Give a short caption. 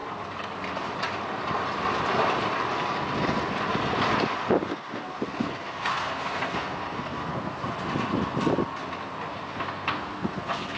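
Hydraulic demolition excavators running steadily while the boom's attachment tears into the wreckage, with frequent irregular clanks, scrapes and crunches of metal and concrete debris.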